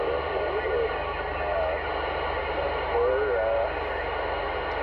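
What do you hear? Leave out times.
CB radio receiving skip on single-sideband: the voices of several distant stations come through garbled and overlapping under constant static.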